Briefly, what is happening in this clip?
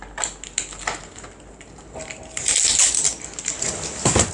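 Packaging being handled and unwrapped.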